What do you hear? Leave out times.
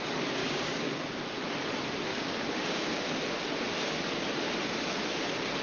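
Steady rush of wind and sea water along the hull of a moving cruise ship, with wind buffeting the microphone and the level slowly swelling and easing.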